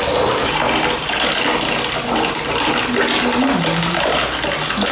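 Water running steadily from a wall tap and splashing onto a tiled bathroom floor.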